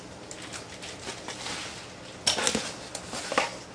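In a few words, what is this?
bubble wrap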